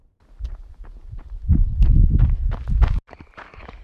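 A runner's footfalls on a mountain dirt track, about three steps a second, with a loud low rumble on the camera microphone from about two to three seconds in.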